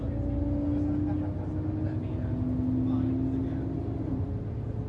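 Ikarus 435 articulated bus running along, heard from inside the passenger cabin: a low engine drone under a steady drivetrain whine that shifts pitch a couple of times.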